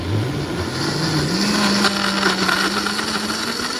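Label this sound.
blender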